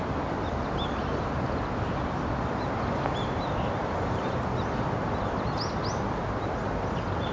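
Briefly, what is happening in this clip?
Steady low outdoor background noise with a faint hum, and faint, short, high bird chirps heard now and then through it.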